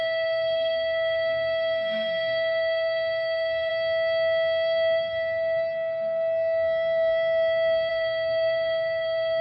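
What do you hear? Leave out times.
1970 Gibson Les Paul Custom electric guitar through a distorted amp-simulator rig, holding one high note with long, unbroken sustain.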